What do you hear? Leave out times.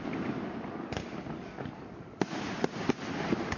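Aerial fireworks display.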